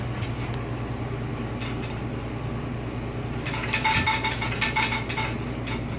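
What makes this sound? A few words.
knife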